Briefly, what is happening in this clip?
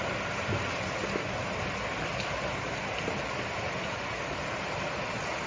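Steady rain falling, an even hiss.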